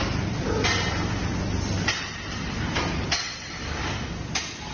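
Sows knocking against steel gestation stalls and sheet-metal feed troughs while they eat, about six sharp metallic clanks at irregular intervals, over a steady low rumble.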